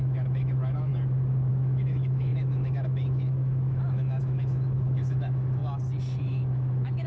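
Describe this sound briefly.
Steady low drone of a car's engine and road noise heard inside the moving cabin, with indistinct voices over it.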